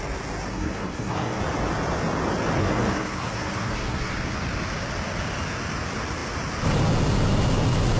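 A steady rush of airflow and a light aircraft in flight, with no clear engine tone. It steps up in level about a second in and again near the end.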